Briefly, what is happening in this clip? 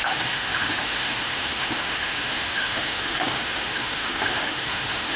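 Steady sizzle of oil frying in a hot skillet under a bitter melon and egg omelette, with a few sharp taps of a wooden spatula against the pan and plate as the omelette is scooped out.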